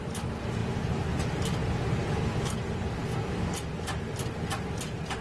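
Hand-pumped hydraulic shop press at work: about a dozen short sharp clicks, unevenly spaced, from the pump handle and ram as a wrist pin is pressed into the piston and rod. A steady low hum runs underneath.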